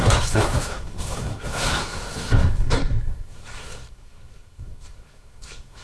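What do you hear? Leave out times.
Cardboard box and foam packing rustling and scraping in irregular spells while a heavy steel three-ton low-profile floor jack is worked out of its box, with dull thumps and knocks as the jack is shifted and set down.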